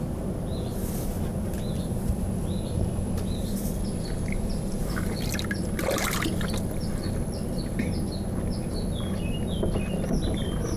Befriending a horse at the blueberry farm, Hockley, Texas - Horse at Chmielewski’s Blueberry Farm
Horse drinks, swallows, licks the salt lick, investigates mics and is otherwise awesome. Cicadas, other bugs, numerous birds, airplane traffic
Church Audio CA-14 omnis on sunglasses, dangling (not prepared that day) > Tascam DR100 MK2
Hockley, TX, USA, 29 May, 02:59